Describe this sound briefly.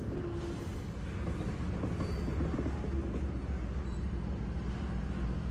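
Loaded double-stack container freight train rolling past: a steady low rumble of locomotive and wagons.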